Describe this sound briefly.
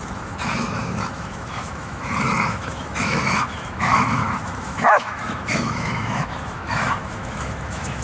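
German Shepherds play-fighting.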